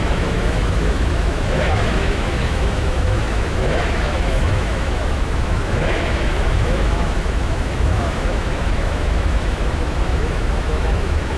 Scarborough District, UK - Motorcycle Road Racing 2016 ... Gold Cup ...
Super lightweights ... 650cc practice ... Mere Hairpin ... Oliver's Mount ... Scarborough ... open lavaliers clipped to base ball cap ...